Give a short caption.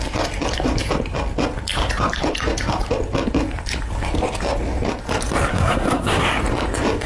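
Close-up crunching and biting of crumbly frozen ice eaten by the spoonful: a dense, continuous crackle of small crunches.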